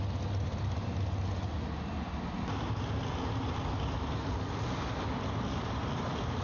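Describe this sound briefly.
Modified Chevrolet pulling trucks' engines running loud.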